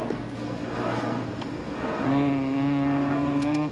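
Motor-vehicle noise: a steady low hum, joined about two seconds in by a loud steady droning tone that stops suddenly after about a second and a half.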